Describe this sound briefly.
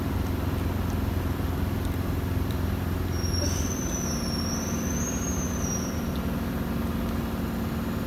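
A steady low engine hum.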